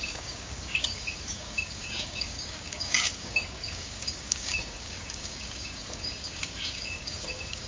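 Outdoor ambience: short high chirps repeating irregularly over a steady low rumble, with a few sharp clicks and a louder rustle about three seconds in.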